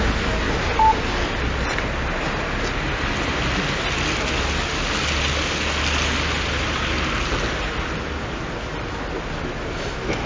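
Steady outdoor noise with wind rumbling on the microphone, broken by a knock just after the start and a brief high beep about half a second in.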